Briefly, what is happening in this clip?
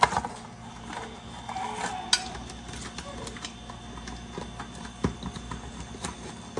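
Hard lobster shells clicking and knocking against one another and the glass baking dish as halved lobsters and claws are moved and arranged by hand, in scattered light taps over a faint steady hum.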